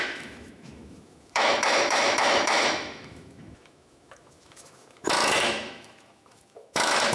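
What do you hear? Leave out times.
Air hammer (pneumatic chisel) hammering metal on metal in several bursts, knocking seized alignment adjustment washers and nuts off the control arm bolts.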